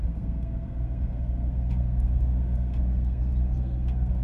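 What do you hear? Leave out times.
A car driving: steady engine and road rumble.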